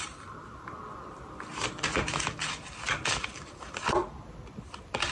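A deck of tarot cards being shuffled by hand: runs of quick, crisp card flicks, with one sharp tap a little after three and a half seconds in and another short burst near the end.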